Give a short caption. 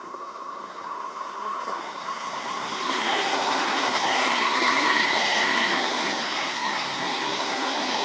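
Passenger train approaching and passing close by on the tracks.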